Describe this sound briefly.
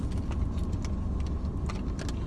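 Close-up chewing of a crunchy taco: a string of small irregular clicks and crackles from the mouth.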